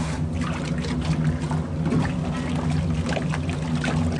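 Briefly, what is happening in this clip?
Water running from a tap and sloshing in a stainless steel basin as hands knead and squeeze a cloth bag of barley malt, washing out the milky malt water for sikhye.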